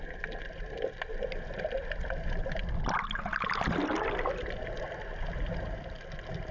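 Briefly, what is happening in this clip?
Water heard underwater while snorkeling: a steady muffled sloshing and gurgling.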